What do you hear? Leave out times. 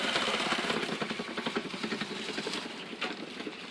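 Homebuilt sand muller running: a concrete roller and plows churning foundry sand in a cut-down steel barrel, driven by a Maytag washing-machine motor, making a grinding rattle.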